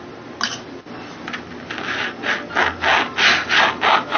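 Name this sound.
cake scraper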